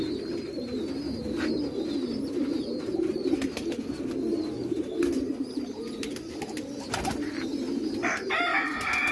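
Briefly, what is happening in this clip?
A flock of domestic pigeons cooing together, a continuous low, churning chorus of overlapping coos, with a few short sharp clicks among them.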